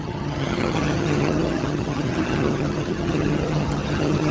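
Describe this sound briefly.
Steady rumble of jet airliners taxiing and idling on the apron.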